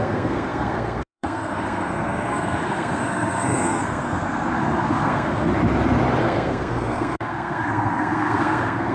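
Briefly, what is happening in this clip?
Steady motorway traffic noise from cars and lorries passing below.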